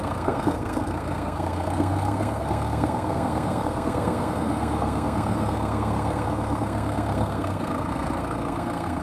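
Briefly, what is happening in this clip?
A heavy vehicle engine running.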